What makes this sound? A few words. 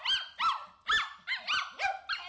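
dog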